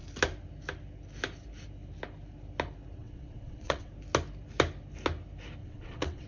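Knife cutting slices in a baked cake in a metal baking tin, the blade knocking the tin in about a dozen short, sharp clicks at uneven intervals.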